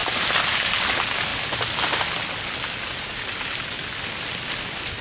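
Freezing rain falling on ice-glazed branches and leaf litter: a steady hiss full of fine ticks, with a few sharper clicks near the start.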